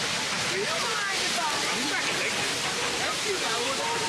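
Strong wind blowing across the microphone, a loud, steady rushing noise, with people's voices coming through underneath.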